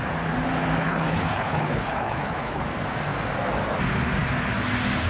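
Steady road traffic noise with a low hum of running vehicle engines.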